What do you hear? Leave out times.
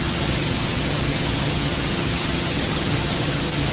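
Steady hiss and static with a low hum underneath, unchanging throughout: the background noise of an old 1950s film transfer with no soundtrack over the title cards.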